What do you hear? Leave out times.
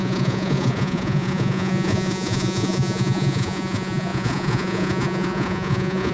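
Steady low drone of engines and tyres from inside a moving car following a pack of Harley-Davidson motorcycles in traffic.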